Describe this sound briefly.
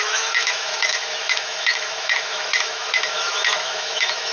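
Small metal tool working at the lid of an aluminium drink can.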